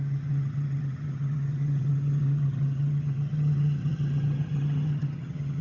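Triumph Bonneville parallel-twin engine running steadily while riding at road speed. The level builds a little over the first two seconds and dips briefly about five seconds in.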